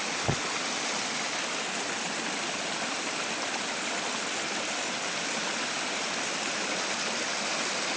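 Small forest stream splashing steadily down a run of little rock cascades, with a brief low bump about half a second in.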